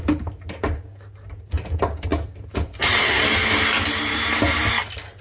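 A few light clicks and knocks of handling, then a cordless drill-driver with a Torx bit runs steadily for about two seconds, backing a screw out of the dishwasher's plastic roof lid.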